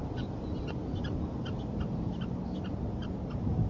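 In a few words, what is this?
prairie dog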